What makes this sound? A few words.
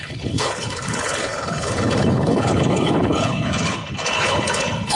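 tractor engine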